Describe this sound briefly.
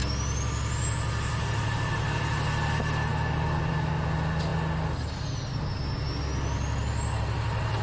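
Cummins ISX diesel of a 2008 Kenworth W900L running under load, heard from inside the cab as a steady low drone. A high turbo whistle climbs and holds.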